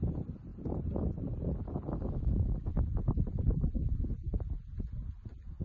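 Wind buffeting the microphone: a loud, gusty low rumble that surges unevenly.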